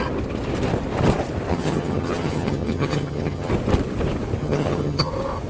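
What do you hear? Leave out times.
Wind buffeting the microphone in a steady low rumble.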